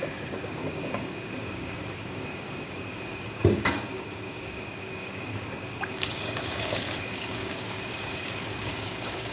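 Hot water draining from boiled macaroni in a metal colander, with a single knock about three and a half seconds in. About five and a half seconds in, a tap is turned on and runs a steady stream of water over the pasta to rinse it.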